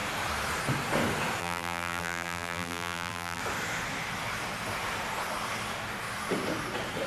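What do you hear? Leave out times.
Steady hum of a large indoor hall, with a few faint knocks scattered through it.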